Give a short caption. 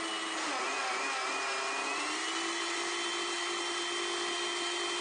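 Countertop blender motor running at a steady high whine, churning whipping cream into butter.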